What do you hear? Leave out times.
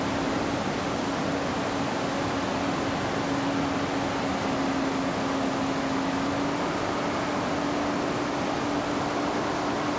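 Steady, loud rush of a river in flood, with a faint steady low hum coming and going underneath.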